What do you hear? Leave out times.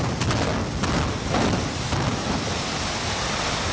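Building implosion by explosive demolition.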